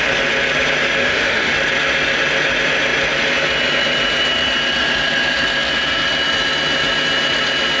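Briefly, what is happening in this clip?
Osotek Horizon H200 wet-dry vacuum mop running its self-cleaning cycle in the charging dock: a steady motor whine.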